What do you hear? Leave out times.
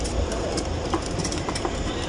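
Small clicks and rattles of plastic and metal parts as a fuel pump assembly is handled and fitted by hand.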